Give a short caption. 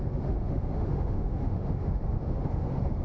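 Honda CMX250C Rebel's air-cooled parallel-twin engine running steadily under way, with wind noise on the microphone.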